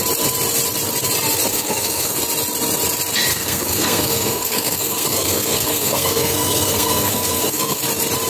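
CO2 MIG welding arc crackling and sputtering steadily as a round seam is welded on an accumulator shell.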